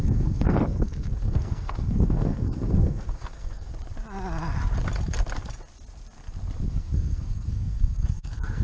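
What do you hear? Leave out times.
A bike rolling over a rough, rocky dirt road: a steady rumble and buffeting with irregular clattering knocks from the tires and frame.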